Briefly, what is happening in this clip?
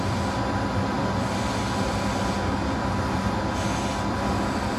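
A ČD class 854 diesel railcar heard from the driving cab, rolling at low speed. Its engine and running gear make a steady running noise with a constant hum.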